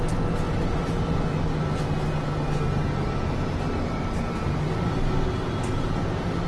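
Mercedes-Benz Citaro C2 city bus's diesel engine running steadily, with a few faint ticks or rattles over it.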